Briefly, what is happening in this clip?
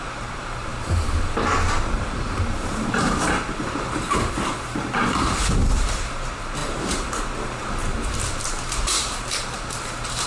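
Trading card and plastic card holders being handled on a table.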